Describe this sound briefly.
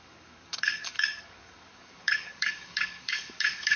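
A small hand percussion instrument struck with a clear ringing pitch.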